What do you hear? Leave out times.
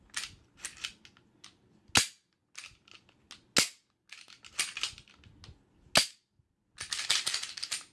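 Metal clicks and rattles from a freshly reassembled and lubricated Taurus 9mm semi-automatic pistol as its slide is worked by hand, in short bursts.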